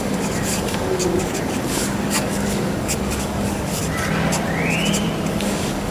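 Wooden pencil writing on paper: a run of short, scratchy strokes and light taps of the lead, over a low steady hum.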